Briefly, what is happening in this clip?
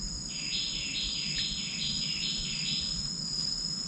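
Night insects calling: a steady high-pitched trill runs throughout.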